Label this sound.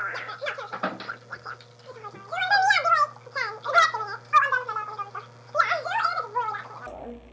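laughter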